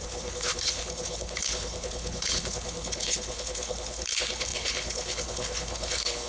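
Induction heater running with a steady electrical hum while aluminum baking-tray scrap melts in its graphite crucible; five short sharp crackles over the first four and a half seconds, and about six seconds in the hum's tone shifts.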